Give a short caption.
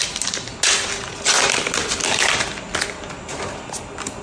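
A trading-card booster-pack wrapper being torn open and crinkled.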